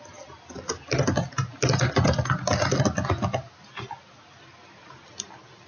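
Typing on a computer keyboard, several quick runs of keystrokes that stop about three and a half seconds in. A single mouse click comes near the end.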